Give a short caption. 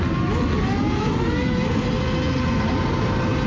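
Many motorcycle engines running together and being revved, their pitch rising and falling over one another.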